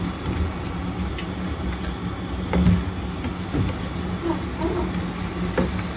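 A spatula scraping and tapping against a stainless steel frying pan as noodles are stir-fried, giving a few short, separate clicks about a second apart over a low steady hum.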